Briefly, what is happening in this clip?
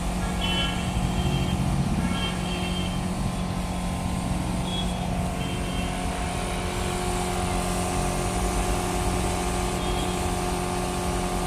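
Air compressor running steadily to feed a paint spray gun.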